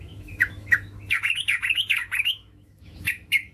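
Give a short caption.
Caged yellow-vented bulbul singing: short, loud bubbling phrases repeated over and over, with sharp clicky notes between them.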